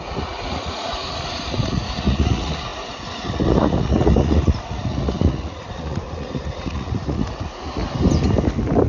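Wind buffeting the microphone in irregular gusts, loudest around the middle and again near the end, over a faint steady hiss.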